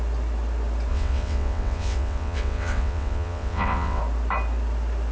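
Light ticks, then two short knocks a little after the middle, as an orange is cut and handled over a glass jug on a stone counter. Under them runs a steady low hum.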